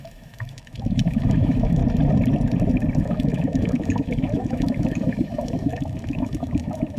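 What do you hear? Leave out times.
Underwater water noise picked up on a scuba dive.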